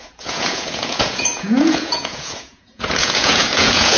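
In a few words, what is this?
paper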